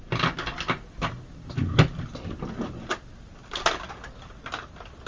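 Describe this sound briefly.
Plastic action figures being handled and moved about: irregular clicks, clacks and rustling.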